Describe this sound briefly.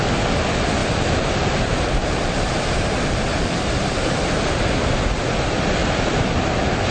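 Floodwater rushing through a river diversion spillway: a loud, steady rush that keeps up without a break.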